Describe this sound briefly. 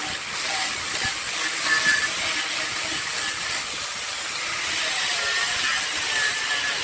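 Handheld power grinder with a sanding drum running against wood.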